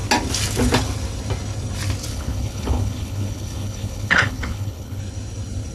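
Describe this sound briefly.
A spatula stirring mung beans and chicken in a stainless steel pan over a faint steady sizzle, with several sharp clinks of utensil on metal.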